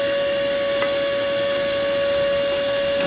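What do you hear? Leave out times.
Shop vac motor used as a blower, running steadily with an even high whine and rush of air as it forces air into a charcoal furnace.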